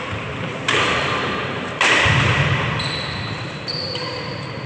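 Badminton rally on an indoor wooden court: two sharp racket hits on the shuttlecock, about one and two seconds in, each trailing off in the hall's echo, with a thud of footwork under the second. A high squeak of shoes on the wooden floor follows in the second half.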